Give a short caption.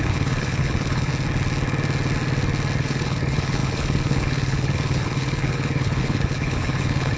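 Motorcycle engine running steadily while riding along, mixed with a continuous rush of wind and road noise.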